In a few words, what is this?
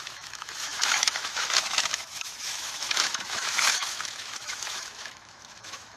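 trash rustling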